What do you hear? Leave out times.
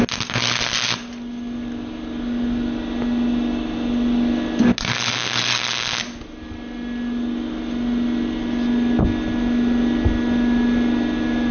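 Flux-core wire welder laying tack welds on 1/8-inch steel.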